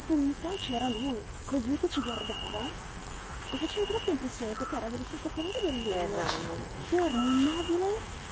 Parabiago, MI, Italia - Assiolo al Parco del Roccolo
Assiolo al ponte di Ravello con racconti dei partecipanti al WLD 2012
Province of Milan, Italy, 18 July 2012, 22:32